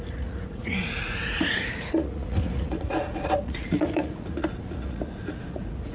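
Pencil scribbling and writing on paper on a wooden desk: a burst of fast scratchy scribbling about a second in, then shorter strokes and a few sharp knocks.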